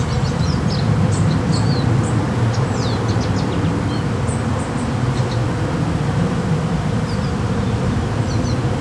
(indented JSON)
{
  "title": "Mountain blvd. sound",
  "date": "2010-03-17 04:45:00",
  "description": "Mountain blvd. ambience with dogs, birds, rooster, kids from day care, airplanes, cars and the bees in the cherry tree",
  "latitude": "37.79",
  "longitude": "-122.18",
  "altitude": "87",
  "timezone": "US/Pacific"
}